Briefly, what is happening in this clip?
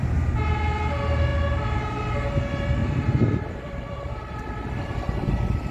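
German two-tone emergency sirens on fire-service vehicles driving past, alternating steadily between two pitches.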